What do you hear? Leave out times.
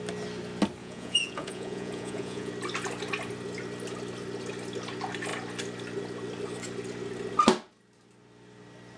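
Aquarium filter running: a steady motor hum under water splashing and trickling into the tank. A few knocks break in.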